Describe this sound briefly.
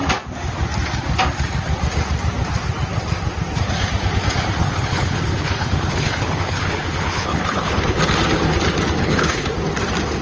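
A công nông tipper's single-cylinder diesel engine chugs at idle with its dump bed raised.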